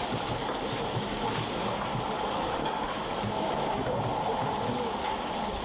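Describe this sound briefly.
Working kitchen noise in a soba shop: a steady rush with many light, irregular clicks and clatters running through it.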